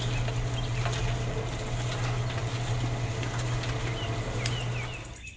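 A small motor or engine running with a steady, loud hum, cutting off near the end. Birds chirp faintly behind it.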